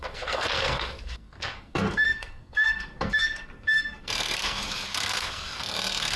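Metal clanks of a car being jacked up on a floor jack and a wheel being taken off: a few knocks, four short ringing metallic clinks about half a second apart, then a steady hissing rush lasting a couple of seconds.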